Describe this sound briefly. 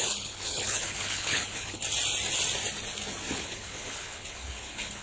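Rustling of clothing packed in plastic bags being handled.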